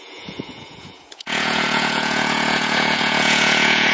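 The rototiller's 4 horsepower Briggs & Stratton single-cylinder four-stroke engine, running steadily now that its clogged carburetor screens have been cleaned. Faint knocks come first, then about a second and a half in the engine comes in suddenly at full loudness.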